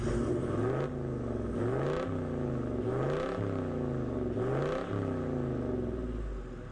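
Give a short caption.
Pre-DPF Toyota Land Cruiser 70-series single cab's 4.5-litre V8 turbo-diesel through a 3.5-inch stainless Torqit turbo-back single exhaust, heard at the tailpipe. It idles, is revved in four quick blips that rise and fall in pitch.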